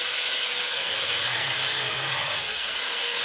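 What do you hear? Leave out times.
Angle grinder cutting into the plastic housing of a third brake light along its edge, its pitch repeatedly dipping and recovering as the disc bites.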